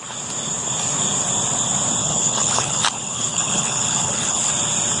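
Steady high-pitched chirring of crickets, with one sharp click about three seconds in.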